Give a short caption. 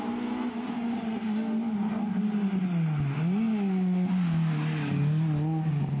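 Honda Civic Type R rally car's four-cylinder engine at high revs.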